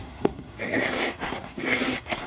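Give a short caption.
A bird sings a short run of high chirps.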